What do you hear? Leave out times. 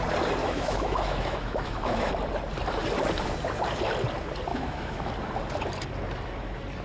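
Water lapping and sloshing irregularly, with a low rumble of wind.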